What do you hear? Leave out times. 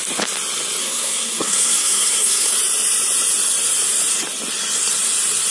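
Sliced onions and green chillies sizzling steadily in hot oil in a ladle over a wood fire, frying for a tempering, with a few sharp crackles.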